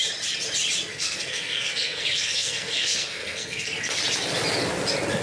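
A flock of budgerigars chattering and squawking without a break. From a little past the middle, many take off at once with a rush of flapping wings.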